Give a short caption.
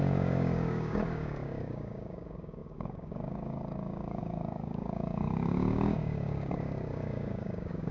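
Honda Monkey minibike's small single-cylinder four-stroke engine running through its exhaust, revving up and down as it rides around and past, pitch rising and falling with each pass.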